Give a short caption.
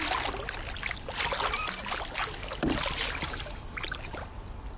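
A hooked channel catfish being landed at a kayak: irregular water splashes and handling knocks.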